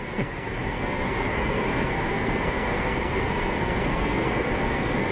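Steady rush of air streaming past a PW-6U glider's cockpit in unpowered flight, with no engine. It is the airflow noise that glider pilots listen to for their airspeed.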